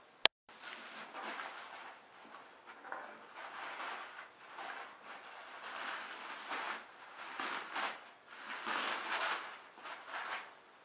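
Tissue paper rustling, crinkling and tearing as it is unwrapped from a cardboard doll box, louder in the second half. A sharp click with a brief dropout about half a second in.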